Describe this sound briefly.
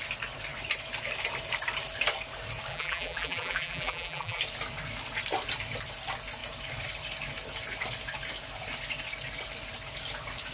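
Water pouring steadily into a koi tank from a return pipe.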